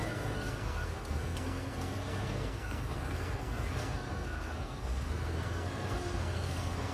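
A heavy diesel engine running steadily, with a low rumble that holds an even level throughout.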